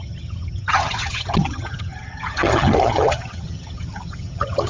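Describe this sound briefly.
Shallow floodwater splashing and dripping as a mesh fish trap is handled and lifted out of the water.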